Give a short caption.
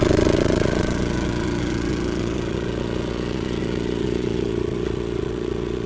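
Craftsman T1200 riding lawn mower's engine running as the mower is driven, its pitch rising and falling a little.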